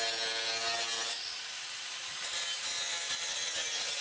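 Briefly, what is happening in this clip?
Angle grinder cutting through the rusted steel of a Craftsman mower deck: a loud, harsh grinding hiss, the motor's whine sagging and rising as the disc bites and eases, with a few brief let-ups.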